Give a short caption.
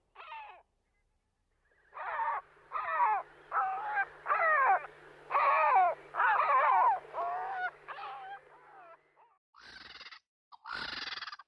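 Gull calls.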